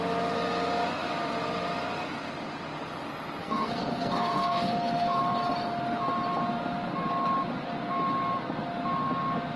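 John Deere 350D LC excavator's diesel engine running, with steady whining tones. About three seconds in it gets louder and the machine's travel alarm starts beeping, about one and a half beeps a second.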